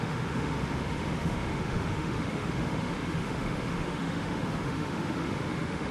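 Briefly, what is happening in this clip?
Steady hum and rush of a car running, heard from inside its cabin.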